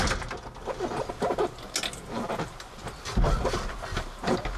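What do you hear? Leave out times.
A few sharp knocks and clunks inside a truck cab.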